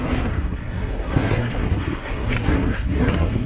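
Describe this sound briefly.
Mountain bike ridden fast down a dirt trail: constant wind rumble on the camera's microphone, with tyres on dirt and the bike knocking and rattling over bumps. The noise dips briefly a few times.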